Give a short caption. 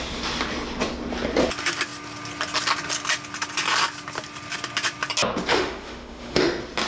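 Cardboard shipping box being opened by hand: packing tape torn and cardboard flaps pulled open and handled, a busy run of crackles, rustles and taps.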